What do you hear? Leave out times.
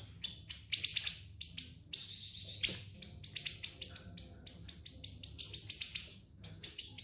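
Siri-siri songbird singing a long, rapid run of sharp, high-pitched notes and fast rattling trills, broken by a few brief pauses.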